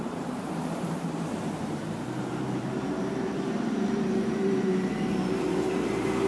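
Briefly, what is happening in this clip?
Street traffic on a wide city road.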